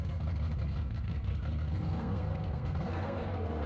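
Mercury 250 EFI outboard motor running loud and steady on a speedboat, its pitch shifting up and down a little about two to three seconds in.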